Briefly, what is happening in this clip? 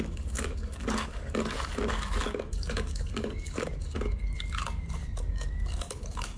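Thin pieces of hard, clear ice being bitten and crunched between the teeth, a fast, continuous run of crisp cracks and crackles.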